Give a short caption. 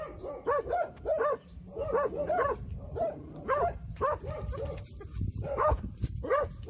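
Six-month-old Taiwan dog (Formosan mountain dog) barking repeatedly in quick succession, an alert bark at an approaching stranger.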